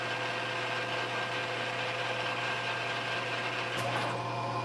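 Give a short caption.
Metal lathe running steadily, a hum with several held tones.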